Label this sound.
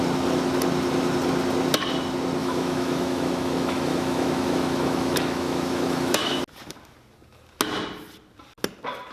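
hammer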